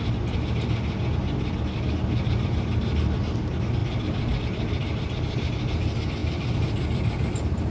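Steady low background rumble with a faint hiss, unchanging throughout.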